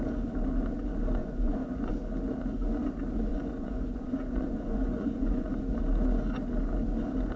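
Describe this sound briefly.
Bicycle climbing a steep, rough tarmac lane: a steady low rumble of tyres on the road surface, with wind on the microphone.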